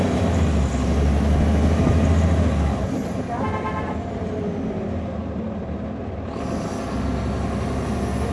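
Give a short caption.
Caterpillar C13 ACERT diesel engine of a NABI 40-SFW transit bus, heard on board. It runs steadily.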